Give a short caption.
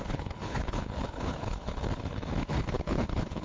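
Motorcycle on the move: gusty wind buffeting on the microphone over the running engine, the level jumping up and down rapidly.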